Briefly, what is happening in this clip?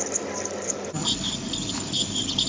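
Ultrasonic dental scaler working on a cat's teeth.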